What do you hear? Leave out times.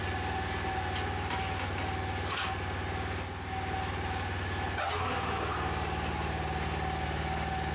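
Small petrol engine of a walk-behind tractor (motoblock) running steadily at idle, with a few sharp knocks and clicks scattered over it.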